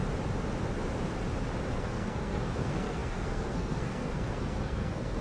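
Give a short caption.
Heavy storm surf breaking, a continuous rushing noise of big waves.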